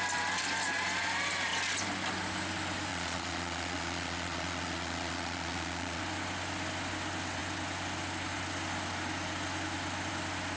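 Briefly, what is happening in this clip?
Tracked drilling rig's diesel engine running steadily while its earth auger turns.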